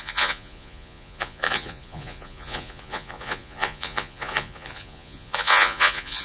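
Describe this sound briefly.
Small screwdriver clicking and scraping on the screw heads as the screws holding the hard-drive cover of a Dell Latitude E6320 laptop are loosened: scattered short clicks in small clusters, with quiet gaps between.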